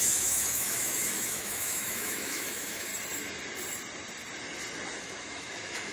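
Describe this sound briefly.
Freight train of covered hopper wagons rolling past at speed: a steady rumble of wheels on rail.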